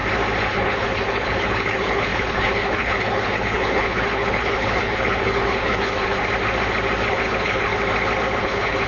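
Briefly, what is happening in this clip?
A 1985 Ford E350's 6.9L International IDI diesel V8 idling cold on freshly rebuilt injectors, with a steady diesel clatter. The owner finds it a little too clattery and takes this for retarded injection timing.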